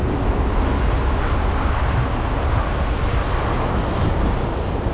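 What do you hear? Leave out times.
Road traffic crossing a bridge: vehicle engines and tyres over a steady low rumble.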